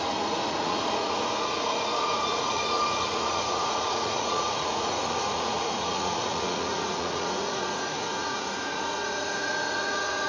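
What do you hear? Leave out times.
Dense electroacoustic drone of many held tones layered together.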